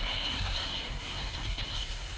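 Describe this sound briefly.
Small boat's outboard motor running underway.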